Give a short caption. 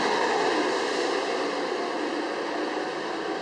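A New Flyer XD40 Xcelsior city bus, with a Cummins ISL9 diesel and an Allison automatic transmission, pulling away. Its engine and drivetrain run steadily and grow gradually quieter as it drives off.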